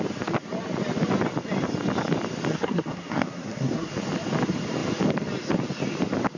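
Open motorboat running at speed, its engine noise mixed with heavy wind buffeting on the microphone and water rushing along the hull.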